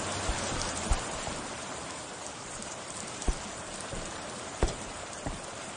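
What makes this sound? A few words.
rain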